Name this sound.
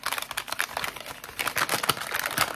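paper packet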